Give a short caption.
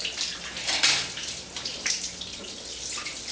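Shower water running steadily.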